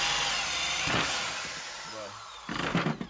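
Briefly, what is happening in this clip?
Cordless drill with an 8 mm bit boring through the plastic of a Gloria FoamMaster FM10 foam sprayer, its motor speed wavering up and down, with the plastic melting around the bit rather than cutting cleanly.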